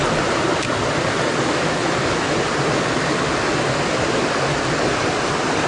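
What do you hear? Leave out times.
Steady rush of running creek water.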